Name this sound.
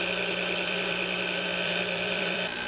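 citrus juicer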